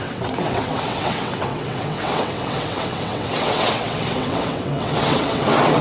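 Hands pleating soft raw dough around a minced lamb and onion filling: soft, sticky rustling and squishing that comes and goes in small swells. A low engine hum comes in near the end.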